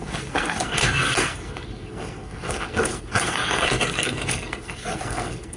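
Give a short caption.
Fabric rustling and scattered small plastic clicks as a clipped-together backpack is handled and its sewing clips are adjusted along the edge. Quiet, in uneven patches, with a few sharp clicks.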